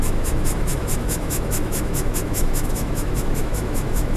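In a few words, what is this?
pencil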